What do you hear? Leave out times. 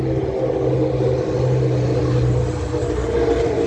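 Historic Formula One car engines at high revs.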